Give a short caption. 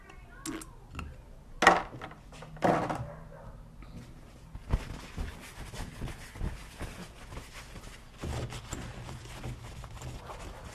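Workshop handling sounds: a few knocks and clicks as things are set down on a metal workbench.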